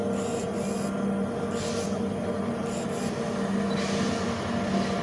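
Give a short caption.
Diesel locomotive approaching out of sight: a steady engine drone that slowly grows louder, with a few faint high squeaks.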